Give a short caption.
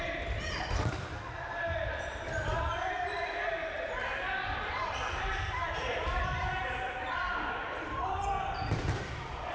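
Rubber dodgeballs being thrown and bouncing on the wooden gym floor, with several sharp smacks, over the continuous shouting and chatter of players. Everything echoes in a large gymnasium.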